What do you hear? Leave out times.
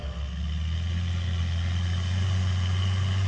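Fendt 920 Vario TMS tractor's six-cylinder diesel engine running steadily under load while pulling a Horsch Joker disc harrow through stubble, with a deep, even note.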